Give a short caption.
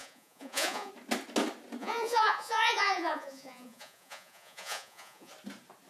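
Children's voices talking and calling out, too unclear for words.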